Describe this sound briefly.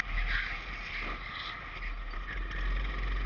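Go-kart engine running hard, heard from onboard the kart.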